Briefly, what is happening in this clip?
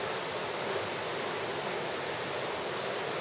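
Shallow stream running over stones: a steady rushing of water.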